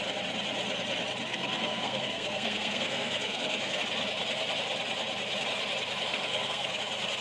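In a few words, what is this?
tractor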